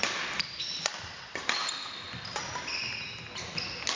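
Badminton doubles rally in a large gym: sharp racket hits on the shuttlecock and quick footsteps, with short high squeaks of sneakers on the hardwood floor.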